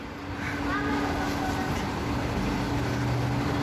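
Steady mechanical hum with a lower drone that grows stronger in the second half, and faint voices in the background.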